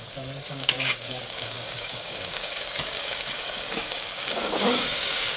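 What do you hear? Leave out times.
Chopped onion, fenugreek leaves, green chillies and freshly added tomatoes frying in hot oil in a pressure cooker.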